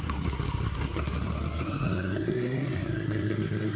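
Triumph Street Triple 675R's three-cylinder engine through an unbaffled Dominator slip-on exhaust, revved smoothly up from idle about a second in and then held steady at higher revs.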